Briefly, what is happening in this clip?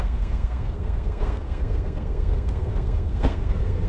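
Bicycle rolling along a tarmac road: heavy wind rumble on the microphone and tyre noise.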